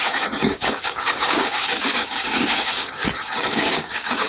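Paintbrush brushing PVA glue onto a car headliner board: faint, quick, irregular scratchy strokes.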